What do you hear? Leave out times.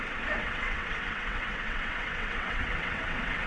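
Honda CB500X parallel-twin motorcycle engine idling steadily, with a steady hiss over it.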